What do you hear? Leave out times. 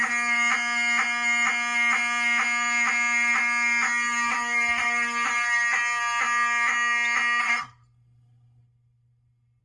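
Ellenco 45S-HSD-24 fire alarm horn strobe, a rebranded Wheelock 7002T, sounding its horn loudly and continuously after a manual pull station is pulled.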